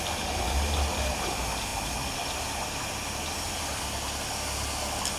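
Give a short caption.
A steady low hum and hiss of running machinery, with a few sharp clicks and knocks from the bicycle being handled and wiped with a rag.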